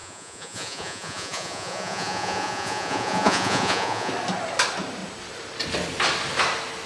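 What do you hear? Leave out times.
Car assembly-line machinery running.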